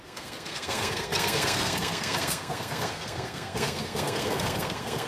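Articulated city tram passing close by, its steel wheels rumbling along the rails with a few clicks. It grows loud about a second in and stays loud.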